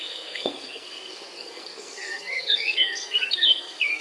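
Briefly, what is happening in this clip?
Birds chirping and calling in short bursts over a steady, pulsing high insect trill like crickets.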